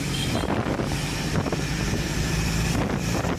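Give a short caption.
Safari jeep's engine running steadily while driving, with frequent knocks and rattles from the vehicle.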